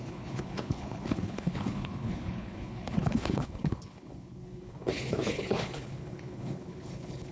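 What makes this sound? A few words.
hand dryer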